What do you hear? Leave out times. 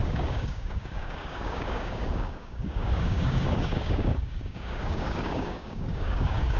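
Skis scraping and sliding over chopped-up snow with wind rushing over the microphone.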